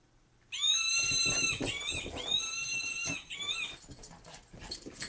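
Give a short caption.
Two Maltese dogs play-fighting.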